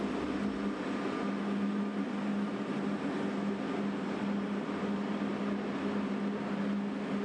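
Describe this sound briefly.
Small snow-sweeper vehicle with a front rotary brush running steadily, a constant low engine hum under an even rushing noise.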